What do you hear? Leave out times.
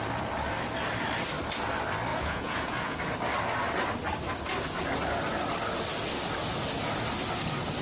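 Drum concrete mixer running, its engine going and the turning drum churning gravel and cement, with scattered knocks and clatter.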